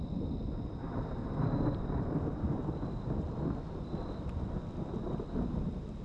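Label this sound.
thunder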